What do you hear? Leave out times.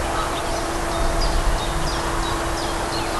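Distant Canada geese honking.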